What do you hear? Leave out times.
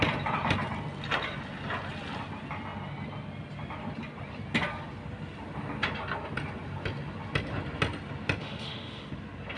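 Kobelco crawler excavator's diesel engine running with a steady low drone as its bucket digs and scrapes through river stones, with frequent sharp knocks and clatters of rock.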